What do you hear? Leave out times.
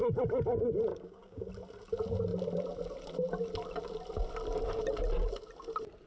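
Water gurgling and sloshing.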